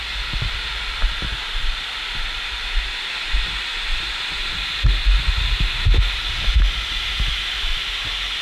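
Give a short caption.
Steady hiss of water spraying from the rainfall simulator's overhead nozzles, filling the large hall.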